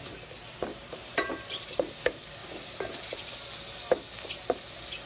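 Wooden spatula scraping and knocking against a pot at irregular moments as shredded chicken is stirred, over a steady sizzle as the chicken sautés with garlic and onion.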